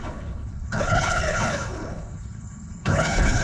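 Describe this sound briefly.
A Wood-Mizer sawmill's hydraulic log turner rolling a large black cherry log, its pump whining in three spurts with the pitch sagging and rising under the load.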